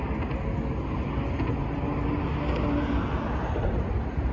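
New York City Subway train running on elevated track: a steady rumble with a faint, even motor whine over it.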